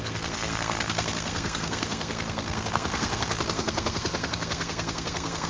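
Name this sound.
machine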